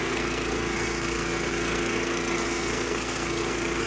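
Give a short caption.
Craftsman 4-in-1 chipper/shredder yard vacuum's small gas engine running steadily.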